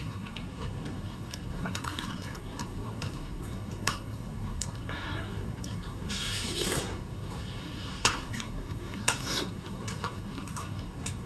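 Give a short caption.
Close-up eating sounds: chewing, with a spoon and fork clinking and scraping on a ceramic plate in scattered short clicks over a steady low hum.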